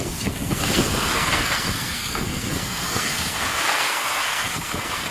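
Wind buffeting a moving skier's microphone, with the hiss of skis sliding over packed snow.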